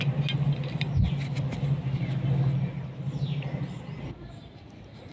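Sharp metallic clicks from a metal clip and wire being handled against steel pliers, the loudest near the start and half a second in, with a dull thump just after a second. A low steady hum runs under them and stops about four seconds in, and a bird chirps faintly.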